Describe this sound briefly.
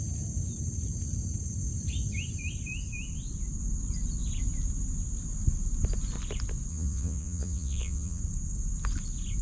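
Outdoor ambience.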